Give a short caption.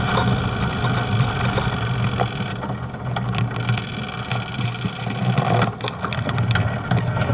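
Steady street-traffic noise heard from a moving bicycle, with cars running alongside and the level swelling and falling as they pass, plus a few short knocks.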